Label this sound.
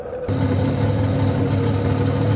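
truck engine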